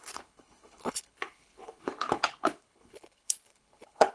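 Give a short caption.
Hand-tool and plastic-housing handling during a teardown: a series of sharp clicks, rattles and snaps as an iFixit driver kit is opened, a screwdriver works the single screw out of the bottom of a small plastic network unit, and the plastic case is pried apart.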